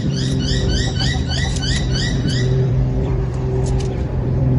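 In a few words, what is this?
chick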